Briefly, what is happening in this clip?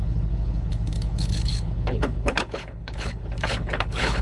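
Rapid clicks, knocks and scrapes of a 10 mm wrench and socket tightening the bolts that hold a window regulator inside a car door, over a steady low hum.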